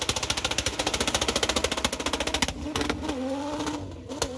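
A modified SUV's engine revving hard during a burnout, its pitch dipping and climbing again a few times, with a fast crackle running over it.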